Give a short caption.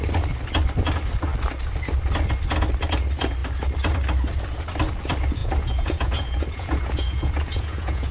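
Hooves of a driven pair of horses clip-clopping steadily, many irregular hoof strikes throughout, over a steady low rumble.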